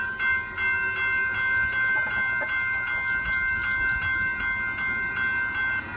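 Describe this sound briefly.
Amtrak double-deck passenger train rolling past, its wheels rumbling on the rails.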